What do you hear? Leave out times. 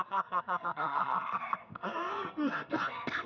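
A person laughing hard.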